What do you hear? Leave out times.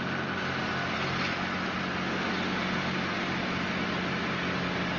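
Diesel engine of a Pro Stock pulling tractor running hard against the sled, holding one steady pitch throughout.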